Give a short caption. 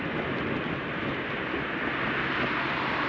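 Steady rushing noise of road traffic mixed with wind, with no single event standing out.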